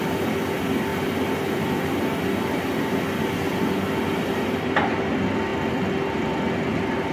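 Rotary clamp press for glued wood panels running with a steady motor-and-hydraulic-pump hum as its clamp frame turns, with one sharp click about four and a half seconds in.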